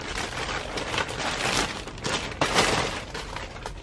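Glossy black plastic shopping bag crinkling and rustling as it is handled and opened, an irregular run of crackles.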